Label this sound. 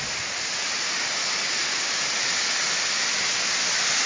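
waterfall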